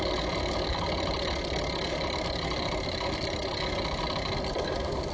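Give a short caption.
Steady rattling rumble of a bicycle rolling over brick pavers, carried straight into a handlebar-mounted camera, with a few light clicks.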